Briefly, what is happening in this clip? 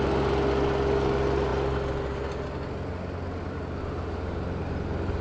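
Bobcat E20 mini excavator's diesel engine running steadily as the machine travels on its tracks.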